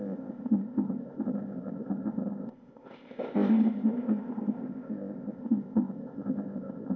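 Loud, dense rumbling noise that drops off sharply about two and a half seconds in and again near the end, swelling back up each time in a cycle of about five seconds.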